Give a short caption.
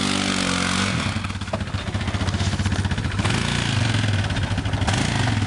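Yamaha Rhino side-by-side's engine revving hard over and over.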